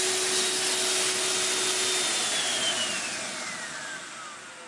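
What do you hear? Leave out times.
Small Garrett T15 turbocharger spun by blown air: a loud rush of air with a high turbine whine.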